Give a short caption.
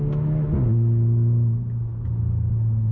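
Audi A3 2.0 TFSI turbocharged four-cylinder with a 2.5-inch downpipe and catback exhaust, heard from inside the cabin, accelerating hard through the gears: the pitch climbs.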